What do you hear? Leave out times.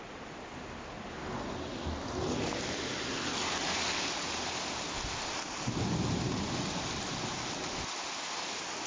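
Steady rain falling.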